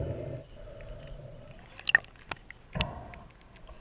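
Underwater sound picked up by a camera in its housing: faint scattered sharp clicks over a low hum, with a dull knock about three seconds in.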